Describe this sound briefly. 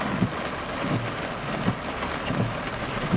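Heavy rain drumming on a car's roof and windshield in a thunderstorm, heard from inside the cabin.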